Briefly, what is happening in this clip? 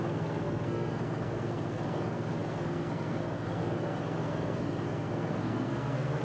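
Airboat engine and propeller running at a steady pitch.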